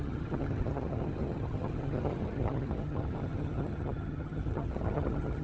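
Steady wind rush over the microphone of a Honda NC750X motorcycle on the move, with the bike's parallel-twin engine running under it.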